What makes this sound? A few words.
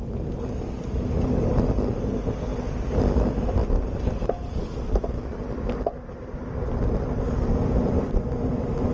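bicycle ride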